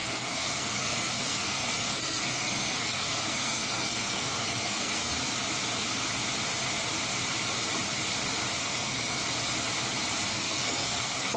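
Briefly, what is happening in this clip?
Steady hiss of water running into a dog-bathing tub while a wet, lathered dog is washed.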